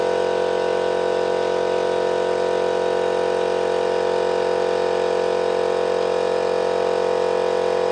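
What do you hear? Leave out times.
50-litre piston air compressor running steadily, its motor and pump charging the tank with air now that the valves are repaired and it pumps again.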